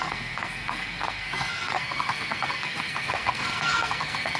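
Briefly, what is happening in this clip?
Hooves of a team of carriage horses clip-clopping on a paved road, many overlapping hoof strikes, growing a little louder as the team approaches.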